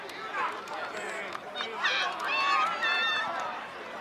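Several voices shouting and calling out at once on a lacrosse field during play, loudest from about two to three and a half seconds in, with a few sharp clicks.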